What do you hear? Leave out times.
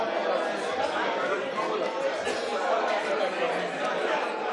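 Many people talking at once in a large room: a steady hubbub of overlapping conversation with no single voice clear.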